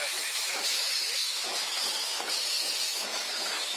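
Steady hiss of steam from steam locomotive Ab 699, heard from its cab while it runs along the line, with a few light knocks.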